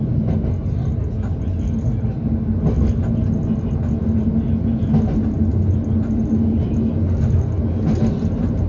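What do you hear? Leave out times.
Class 425.95 electric multiple unit running along the track, heard from inside the driver's cab.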